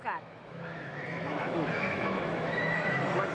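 A brief wavering vocal cry, its pitch shaking rapidly up and down for about half a second, right at the start; then the steady chatter of a crowded food court.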